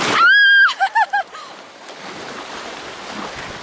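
A woman's high scream, held about half a second, then three short yelps, as an inflatable raft runs whitewater rapids. Rushing and splashing river water runs under them and continues after the cries stop.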